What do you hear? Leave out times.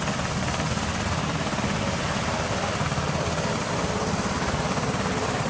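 Sikorsky H-60 helicopters' rotors and turbines running loud and steady as they take off and fly. First a Black Hawk passes overhead.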